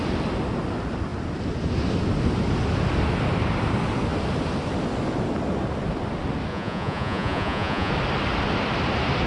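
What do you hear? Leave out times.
Ocean surf breaking and washing up a pebble beach: a continuous rush that swells and eases as each wave comes in and draws back over the stones.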